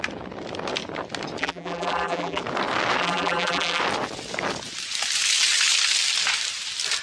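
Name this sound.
felling wedge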